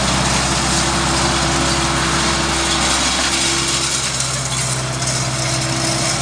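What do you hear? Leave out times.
Tractor engine running steadily while pulling a finger-wheel hay rake, with the rake wheels rustling and swishing through cut hay.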